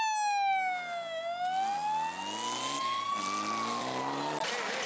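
A rally course car's siren wailing, its pitch sweeping slowly down, up and down again before it fades near the end. The car's engine is heard underneath as it drives past, rising in pitch.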